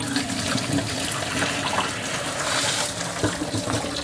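Water pouring from a tilted stainless steel pot into a kitchen sink as the pot is drained through the gap under its lid, with a few light knocks near the end. This is the hot cooking water being poured off boiled potatoes.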